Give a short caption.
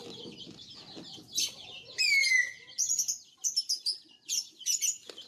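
Small birds chirping over and over.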